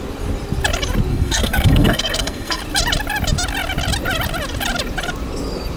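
Many overlapping animal calls, short and rising and falling in pitch, over a low rumbling background, with a short low thump about one and a half seconds in.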